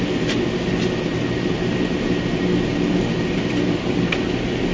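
A steady low machine hum, with a few light clicks and knocks as a plastic car-door trim panel is handled and lifted off.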